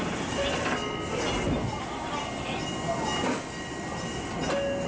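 Electric train of the Hokuriku Railroad Asanogawa Line standing at a station, heard from the driver's cab: a steady noise with scattered short tones.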